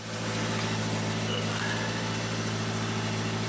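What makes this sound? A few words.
air compressor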